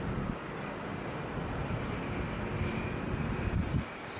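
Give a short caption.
Steady distant jet-engine noise with a faint whine from an Austrian Airlines Boeing 767-300ER on the ground.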